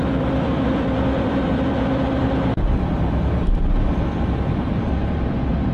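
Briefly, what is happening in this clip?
Fire engines' diesel engines running steadily with a constant hum.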